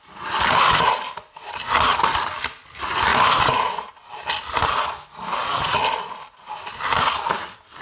Sound effects > Objects / House appliances
250726 - Vacuum cleaner - Philips PowerPro 7000 series - head on floor (silent vaccuming) (head brush up)
7000, aspirateur, cleaner, FR-AV2, Hypercardioid, MKE-600, MKE600, Powerpro, Powerpro-7000-series, Sennheiser, Shotgun-mic, Shotgun-microphone, Single-mic-mono, Tascam, Vacum, vacuum, vacuum-cleaner